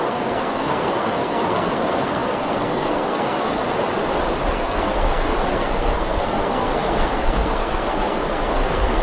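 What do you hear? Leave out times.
River water rushing steadily over a shallow gravel riffle.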